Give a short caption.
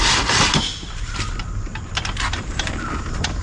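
Aluminium rooftop-tent ladder being pulled out across the tent base.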